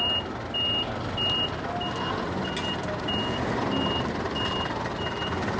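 Vehicle reversing alarm beeping: one high tone repeating about one and a half times a second, the first three beeps loudest and longest, the rest shorter and fainter, over steady background noise.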